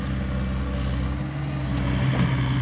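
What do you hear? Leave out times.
Cat 305.5E2 mini excavator's diesel engine running steadily as the machine works.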